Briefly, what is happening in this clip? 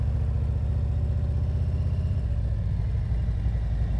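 Harley-Davidson V-twin motorcycle engine running steadily under way, heard from the rider's seat.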